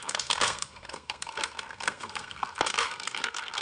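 Clear plastic blister packaging crinkling and crackling as hands pry a stuck action figure out of it.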